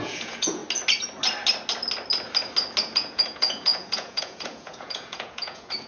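Nardini engine lathe's carriage being cranked along the bed by its handwheel: a steady run of sharp metallic clicks, about three or four a second, each with a short high ring.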